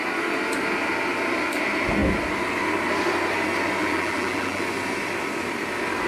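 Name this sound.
blower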